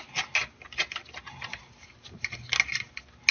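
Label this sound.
aerosol spray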